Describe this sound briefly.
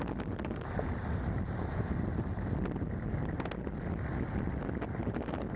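Wind buffeting the microphone in a steady, loud rumble during a thunderstorm.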